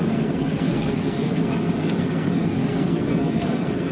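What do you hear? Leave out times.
Powdered gym chalk being sifted and rubbed by hand in a bowl: a steady rustling hiss as the powder falls and is worked, with occasional faint ticks.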